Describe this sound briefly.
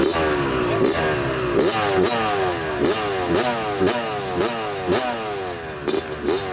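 Honda CR250R's 250cc two-stroke single-cylinder engine running and being revved again and again in quick throttle blips, its pitch climbing and dropping with each blip.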